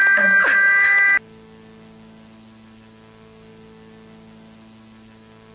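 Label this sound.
hum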